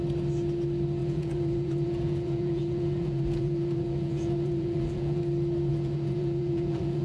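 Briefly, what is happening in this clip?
Steady cabin noise of an Airbus A320 taxiing with its jet engines at idle, heard from a window seat: a constant hum carrying one steady tone, with no change in pitch or loudness.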